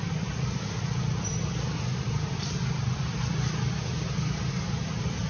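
Steady low rumbling noise with a hiss above it, with a few faint clicks around the middle.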